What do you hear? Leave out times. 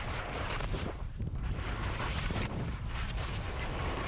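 Heavy wind noise on a GoPro's microphone during a fast ski descent, with skis hissing and scraping through the snow in repeated surges at each turn.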